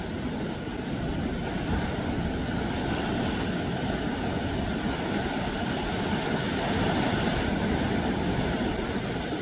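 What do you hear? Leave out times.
Heavy surf breaking continuously over rocks.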